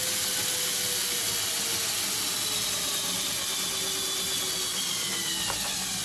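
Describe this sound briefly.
Small DC motor driving a 3D-printed PLA herringbone gear reduction, whirring loudly with a motor whine that slowly sinks in pitch as the motor slows.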